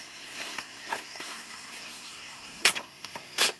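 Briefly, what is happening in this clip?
A knife blade cutting and snicking through thin paper.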